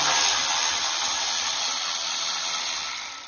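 Cordless electric ratchet running steadily for about three and a half seconds, backing a bolt out, then stopping abruptly.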